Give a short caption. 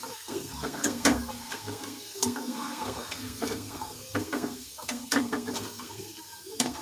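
Soya chaap sizzling in hot frying oil in a nonstick kadai, with a metal mesh skimmer clinking and scraping against the pan and a steel plate as the fried pieces are lifted out.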